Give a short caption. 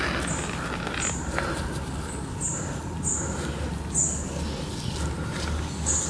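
Small birds chirping in the background.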